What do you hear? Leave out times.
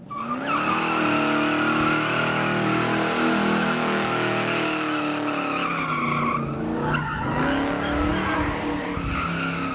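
A cammed 408 LS V8 in a Chevrolet pickup held at high revs in a burnout, the rear tires squealing steadily, the pitch wavering up and down.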